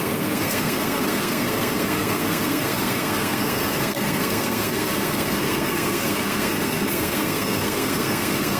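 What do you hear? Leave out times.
Forge running with a steady, even rushing noise.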